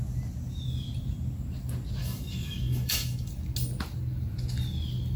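A single sharp crack about three seconds in from a disc golf tee shot, over a bird's short falling chirps that repeat every couple of seconds.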